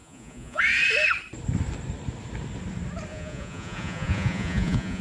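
A young child's high-pitched squeal, rising and then falling in pitch, about half a second in. The sound then cuts abruptly to a low, uneven outdoor rumble.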